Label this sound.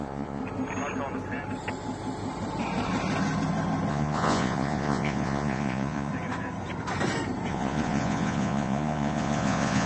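diesel locomotive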